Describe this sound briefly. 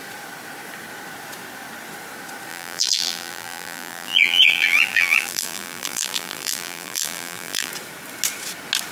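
Two short chirps and a brief warbling bird call.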